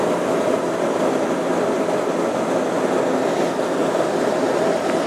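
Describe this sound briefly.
River ferry under way: a steady, loud drone of its engines and machinery that does not change.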